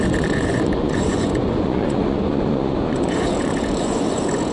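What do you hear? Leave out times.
A large surf spinning reel working under the load of a hooked bronze whaler shark.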